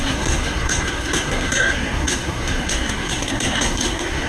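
Paintball markers firing in the distance: a steady patter of sharp, irregular pops, several a second, bunching closer together in the second half.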